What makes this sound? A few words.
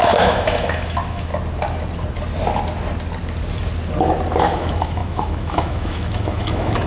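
dog chewing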